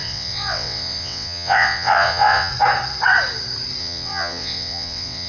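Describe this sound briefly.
Frogs calling in groups of short, bark-like calls that slide down in pitch, the chorus heard in north-east Brazil as 'foi, não foi'. A steady high insect trill runs underneath.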